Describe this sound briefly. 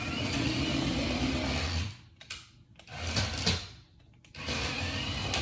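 Remote-control toy truck's small electric motor and gears whirring in four stop-start bursts as it is driven over a wooden floor.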